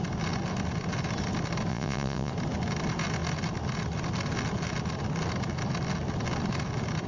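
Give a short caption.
Steady cabin drone of a Boeing 777-300ER in a gentle climb at cruise-level altitude, heard from a window seat over the wing. It blends the GE90 engines' low rumble with rushing airflow, steady throughout.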